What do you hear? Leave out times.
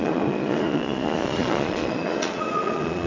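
R46 subway train rolling into the station and braking: steel wheels rumbling and clacking on the rails, fading steadily as it slows.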